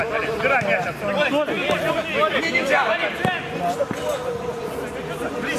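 Several men's voices talking and calling out over one another, the shouts of a football match in play, with a brief knock about three and a half seconds in.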